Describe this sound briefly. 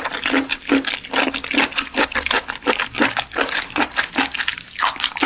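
Close-miked chewing of raw shellfish.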